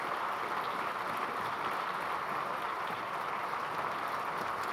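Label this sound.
applause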